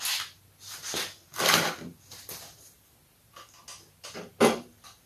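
Handling noises from a tipped-up push lawn mower and its oil drain pan being moved about: several short scraping, rubbing bouts, the longest about one and a half seconds in, and a sharp knock near the end.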